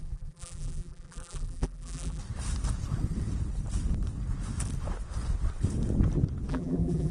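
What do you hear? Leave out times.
Footsteps and rustling through dry grass and brushy thicket, with rough, rumbling noise on the microphone and many small crackles of twigs.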